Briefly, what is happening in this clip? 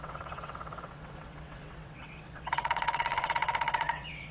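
Great spotted woodpecker drumming on a tree.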